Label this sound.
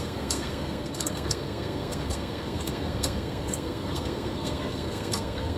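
clicks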